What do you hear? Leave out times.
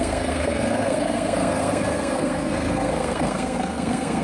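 Airbus H145 helicopter lifting off and climbing away: a steady loud rotor beat under turbine whine, swelling as it passes overhead.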